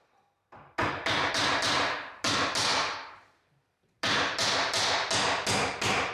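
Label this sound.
hammer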